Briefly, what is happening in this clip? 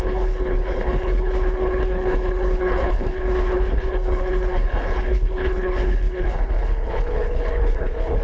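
Caterpillar 299D XHP compact track loader running and moving, heard from inside its cab: a steady deep engine rumble with a constant whine.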